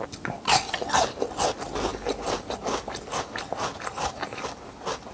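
Ice being crunched and chewed between the teeth: a dense run of sharp, crackling crunches as pieces bitten from a moulded slab of ice break up in the mouth, picked up close by a lavalier mic.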